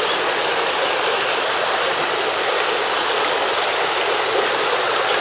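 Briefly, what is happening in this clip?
Shallow river running over stones and rocks in riffles: a steady, even rush of water.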